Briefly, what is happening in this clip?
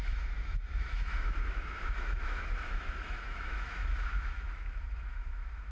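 Wind buffeting a skier's camera microphone at speed, with the hiss and scrape of skis running on packed snow.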